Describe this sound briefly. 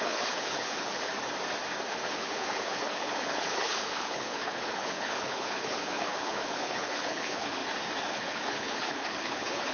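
Steady, rushing hiss of water spraying over a tuna boat's rail and the sea churning along the hull, swelling a little now and then.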